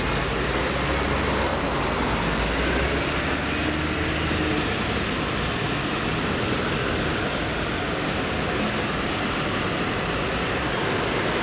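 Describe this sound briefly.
City-centre bus traffic: diesel and hybrid double-decker buses running, pulling away and passing on wet road.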